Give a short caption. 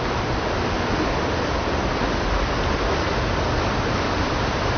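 Shallow river running fast over a gravel bed, a steady rushing of water.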